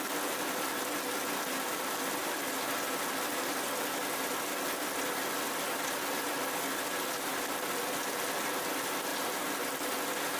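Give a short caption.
Steady, even rush of rain and wind, unchanging in level throughout, with a faint steady hum underneath.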